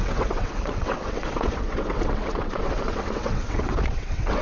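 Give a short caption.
Mountain bike ridden fast down a dirt singletrack: tyres rolling over dirt and the bike rattling and clattering over bumps, with a steady rumble of wind on the handlebar-mounted camera.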